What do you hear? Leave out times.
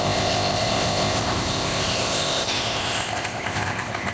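Sullair 185 portable diesel air compressor running steadily.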